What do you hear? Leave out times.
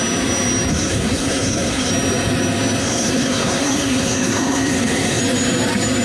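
Model jet turbine running: a steady rushing roar with a thin high whine that slowly climbs in pitch.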